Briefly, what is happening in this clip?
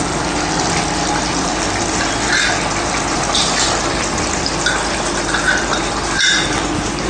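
Chicken stew simmering quietly in a frying pan on a low gas flame, with a few light clinks of a steel cup against the pan.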